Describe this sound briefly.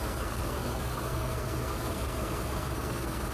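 GM 8.1-litre Vortec V8 idling steadily with a valve cover off and its rocker arms and valve springs working in the open, running on one bank with the other bank's ignition coils unplugged.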